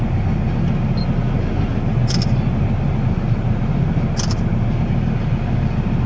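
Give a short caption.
Steady low rumble of a car's idling engine and the surrounding jammed street traffic, heard from inside the car's cabin.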